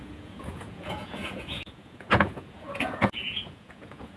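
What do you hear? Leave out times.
Scattered light clicks, knocks and rustles as hands handle a plastic bottle and fit small parts onto a bicycle wheel rim.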